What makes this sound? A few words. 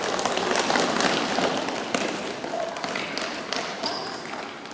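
crowd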